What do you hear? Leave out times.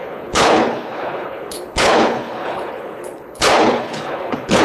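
SCCY CPX-2 9mm pistol firing a long string of shots in quick, uneven succession, each crack trailing off in a ringing echo under the range's shed roof.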